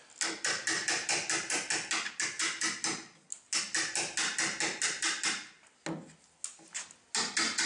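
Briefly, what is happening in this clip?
A hammer tapping a steel wood chisel in quick runs of light blows, chopping out a shallow rebate about 3 mm deep in a timber door frame for a lock's strike plate.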